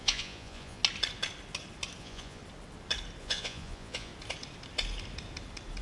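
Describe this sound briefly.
Paintball markers firing across the field: irregular sharp pops, singly and in quick strings.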